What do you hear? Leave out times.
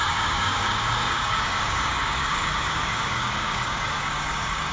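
Truck engine running steadily, with a high whine over a low rumble.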